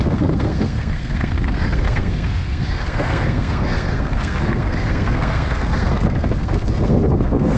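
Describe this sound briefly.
Wind buffeting the camera's microphone while a Juliana Roubion mountain bike rolls fast down a gravel trail, tyres rumbling over the stones, with scattered clicks and rattles.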